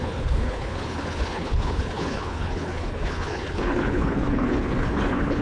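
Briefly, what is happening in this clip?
Wind buffeting the microphone over open water, with a few sudden bumps.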